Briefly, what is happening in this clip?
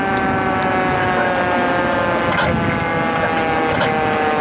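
Tractor-drawn ladder fire truck's siren sounding a steady wail that slowly falls in pitch, over the truck's engine.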